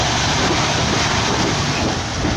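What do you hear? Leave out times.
MAN hook-loader skip lorry driving slowly over a railway level crossing: its diesel engine running and its tyres knocking over the rails, loudest as it passes close by.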